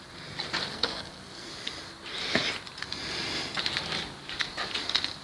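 Cardboard, paper and dry straw rustling and crackling as they are handled and pushed into place, with scattered light clicks and knocks.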